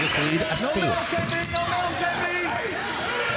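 Game sound from a basketball arena: many voices from the crowd and bench talking at once, with a basketball being bounced on the hardwood court.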